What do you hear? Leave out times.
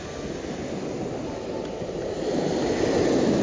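Surf breaking and washing up a sandy beach.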